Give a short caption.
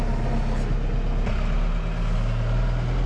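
Case IH 75C tractor's diesel engine running, heard from inside the cab.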